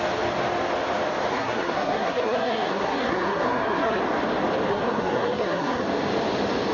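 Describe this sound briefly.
The light show's soundtrack playing over loudspeakers: a loud, steady, dense rumbling noise like a passing train.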